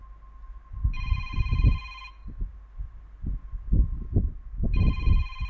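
A phone ringing: two rings, each about a second long and about four seconds apart, with low knocks of the phone being handled.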